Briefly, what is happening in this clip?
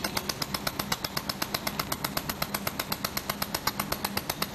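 Manual pulsed laser welding machine firing on steel plates.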